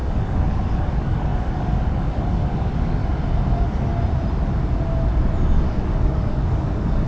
concrete grey (recycling) water basin with agitator
sonic exploration of areas affected by the planned federal motorway a100, berlin.
january 2014
Deutschland, European Union, 9 January 2014